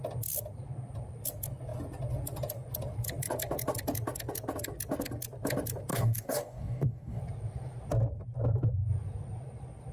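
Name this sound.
hand tools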